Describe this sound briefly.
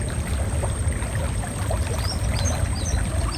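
Shallow, fast-flowing stream rushing and splashing, with the sloshing of legs wading through the water.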